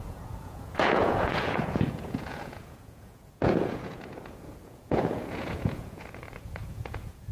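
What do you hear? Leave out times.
Consumer aerial fireworks going off.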